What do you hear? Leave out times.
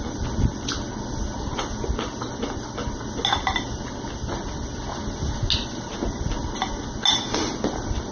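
Chopsticks clicking and scraping against a ceramic bowl of noodles.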